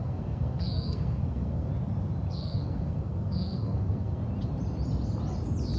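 Birds calling: three short high chirps spaced a second or two apart, then a quick run of stepped notes about four and a half seconds in, over a steady low rumble.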